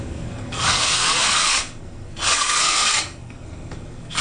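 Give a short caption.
Handheld power tool spinning against a V6 engine block's cylinder-head deck surface, working the gasket face around the bores.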